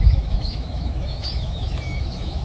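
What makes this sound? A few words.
wind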